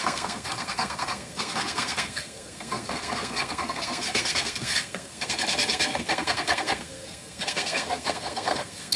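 Felt-tip marker scratching faintly on paper as small shapes are coloured in: runs of quick short strokes with brief pauses between them.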